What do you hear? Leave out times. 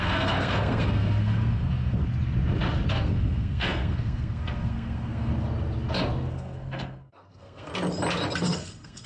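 A truck engine idling steadily, with scattered metal clanks and knocks from work on a steel car-hauler trailer.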